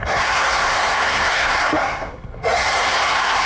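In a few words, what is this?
chainsaw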